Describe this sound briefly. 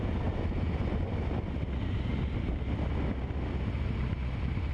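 Harley-Davidson V-twin engine running steadily under way, heard from the rider's seat with wind noise on the microphone.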